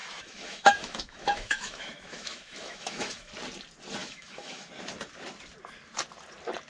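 Wet mud plaster being smeared by hand across an earthen floor: irregular slaps, scrapes and squelches. A few short squeaks come through, the loudest about half a second in.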